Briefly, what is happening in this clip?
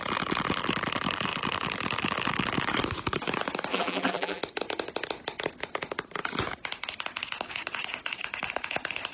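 Fingernails tapping and scratching fast on a small cardboard soap box.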